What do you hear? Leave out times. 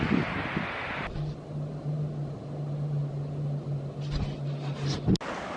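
River running fast over a shallow rocky bed.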